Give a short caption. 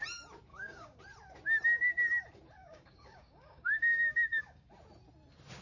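German Shorthaired Pointer puppies whining and yelping.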